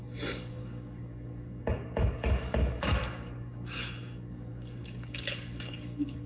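An egg being knocked against the rim of a mixing bowl to crack it: a quick run of sharp taps a little over one and a half seconds in, lasting about a second.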